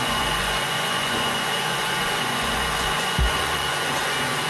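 KitchenAid Artisan stand mixer running steadily at speed, whipping eggs until frothy in its steel bowl, with a single brief low knock about three and a half seconds in.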